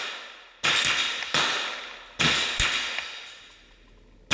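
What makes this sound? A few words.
rifle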